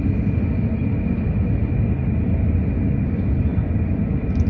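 Jet airliner noise on the airport apron, heard through terminal glass: a steady low rumble with a faint, steady high whine above it.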